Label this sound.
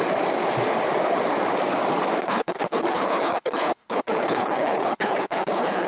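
stream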